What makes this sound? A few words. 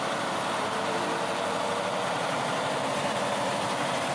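truck engine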